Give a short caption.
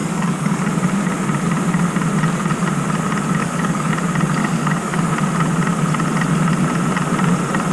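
OO gauge model Class 08 diesel shunter moving slowly along the sidings with a van in tow. It gives a steady low hum with a faint rapid clicking.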